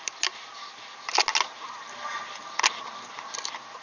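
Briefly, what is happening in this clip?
Small hard-plastic handling clicks and taps: a plastic deli cup and tub being handled, with metal tweezers working inside.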